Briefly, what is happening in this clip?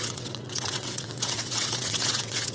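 Small clear plastic bags of diamond-painting rhinestones crinkling as they are handled, a continuous crackle of many small clicks.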